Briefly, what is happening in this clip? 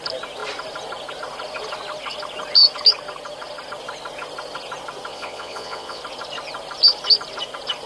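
Outdoor bush ambience of birds calling, over a steady fast pulsing chorus.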